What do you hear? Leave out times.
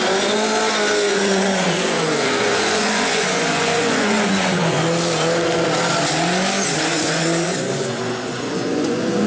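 Several bilcross race cars running together, their engines revving up and falling back over and over as they accelerate and lift off.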